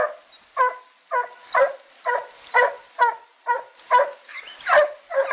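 Two Walker coonhounds barking treed at a den tree: a steady run of loud chop barks, about two a second, at times overlapping. It is the treeing bark that tells the hunter the dogs have a raccoon treed.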